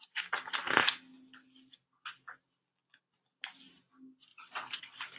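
Paper pages of a picture book rustling as they are handled and turned, in two stretches with a few small clicks and taps between them.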